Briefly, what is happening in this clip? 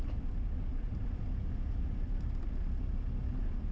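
Steady low rumble of a minibus engine and road noise heard from inside the cabin as it drives.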